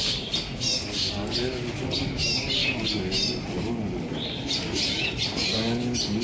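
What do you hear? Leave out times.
Birds chirping and squawking over and over in short, high calls, with men's voices talking low underneath.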